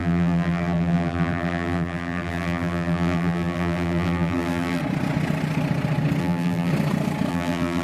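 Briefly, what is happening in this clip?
Diesel-electric locomotive hauling a passenger train through a station at speed.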